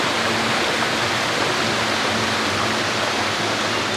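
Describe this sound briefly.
Small mountain stream running and splashing over mossy boulders, a steady rushing of water.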